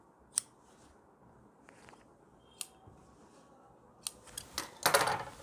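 Large tailor's shears snipping through fabric and gold lace trim: a few separate sharp snips, then a quicker run of snips and louder cloth rustling near the end.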